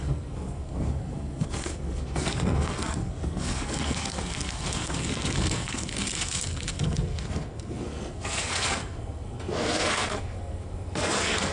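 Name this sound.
snow shovel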